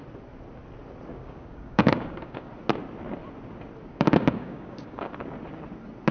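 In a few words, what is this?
fireworks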